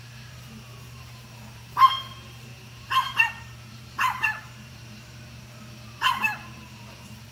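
A dog barking at a deer: about six sharp barks in four bursts, two of them doubled, spread over a few seconds.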